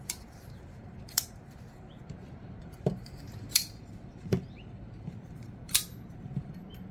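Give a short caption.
Kizer folding knives being opened one after another: a string of about nine sharp metallic clicks, spaced unevenly, as the blades swing out and lock open, with quiet handling between them.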